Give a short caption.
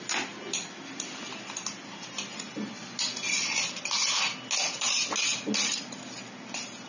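A metal spoon scraping and tapping inside a stainless-steel mixer-grinder jar, emptying coarsely ground green peas into a bowl.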